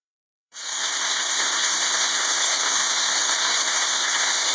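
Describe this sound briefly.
Thin waterfall falling from a rock overhang and splashing onto a stone ledge.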